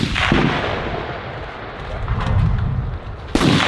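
Two precision rifle shots about three and a half seconds apart, each a sharp blast with a long echoing tail, and a smaller crack about half a second after the first.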